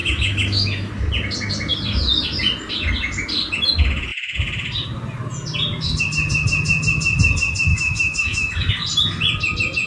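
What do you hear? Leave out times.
Several birds chirping and singing at once, overlapping series of rapid repeated notes and trills.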